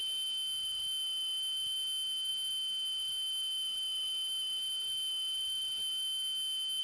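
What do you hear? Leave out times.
ZCUT-220 ultrasonic velcro punching and cutting machine giving off a steady high-pitched whine.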